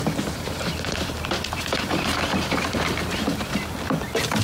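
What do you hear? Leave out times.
Quail chicks pecking at feed on paper towel.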